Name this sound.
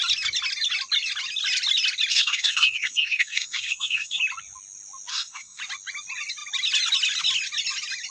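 songbird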